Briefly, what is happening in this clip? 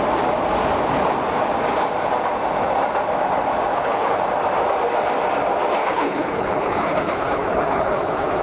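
SEPTA Market-Frankford Line train pulling out of an elevated station.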